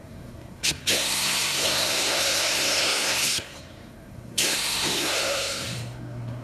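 A straight die grinder with a small abrasive disc runs twice against small cast bronze grape clusters. After a brief blip about half a second in, each run is a loud hissing whine that spins up and then wavers in pitch as it works the metal. The first run lasts about two and a half seconds; the second, a little over a second, fades out.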